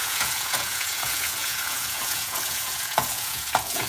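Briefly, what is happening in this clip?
Spoon stirring and scraping rice-flour batter in a steel kadai as it cooks and thickens into dough, over a steady hiss.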